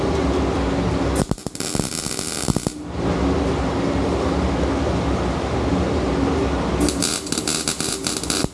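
Power-tool work on a steel motorcycle fender: a steady motor hum, broken twice by harsh, hissy stretches of about one and a half seconds each.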